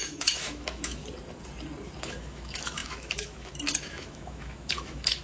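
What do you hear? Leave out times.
Chopsticks clicking irregularly against a ceramic bowl, with close-miked chewing of mouthfuls of rice and green chili peppers. A steady low hum runs underneath.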